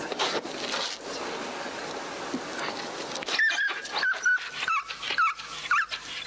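Explosives-detection dog scrabbling and rustling about inside a car, then giving a run of about eight short, high-pitched yelping whines. This is the excited 'talking' this dog does when she finds the explosive-scented object.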